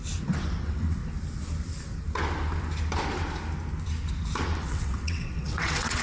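Tennis ball struck back and forth by rackets in a rally, a few sharp hits a second or two apart echoing in an indoor arena, then the crowd breaks into applause near the end.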